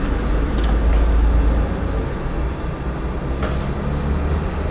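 A few faint clicks and scrapes as the screw-cap fuse holder on a UPS is unscrewed to get at the fuse, which has blown. A steady low hum runs underneath.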